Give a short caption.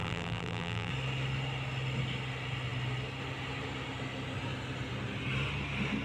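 Diesel farm tractor engines working under heavy load, pulling trailers stacked with sugarcane through mud, with a steady low engine drone.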